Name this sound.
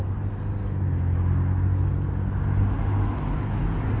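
road traffic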